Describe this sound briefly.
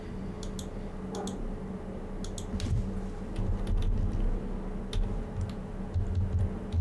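Scattered, irregular key presses and clicks on a computer keyboard, with a few dull low knocks, over a steady low hum.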